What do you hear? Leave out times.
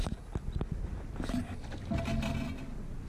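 Wind rumbling on the camera microphone, with scattered sharp knocks and rattles from the boat.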